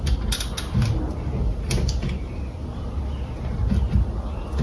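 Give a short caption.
Scattered small clicks, creaks and scrapes of hands and a small tucking tool working vinyl wrap film into the trim grooves of a plastic car grille.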